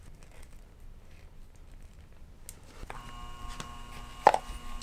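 A 115-volt capacitor-run furnace blower motor, wired to its high-speed lead and spinning with no blower wheel, switches on about three seconds in with a click and then runs with a steady hum. A sharp click follows about a second and a half later.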